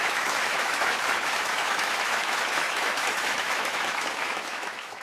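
Audience applauding steadily, a dense patter of many hands clapping, fading away near the end and cutting off.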